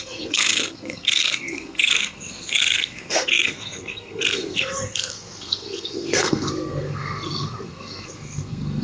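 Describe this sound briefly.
Domestic cat sniffing right at the microphone.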